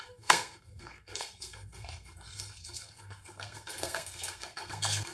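Calabresa sausage being grated by hand on a metal box grater: a run of quick rasping scrapes, with a sharp knock about half a second in.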